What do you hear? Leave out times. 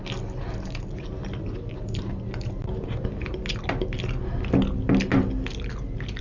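Close-miked wet chewing and lip smacking of a person eating mutton curry and rice by hand, full of small mouth clicks.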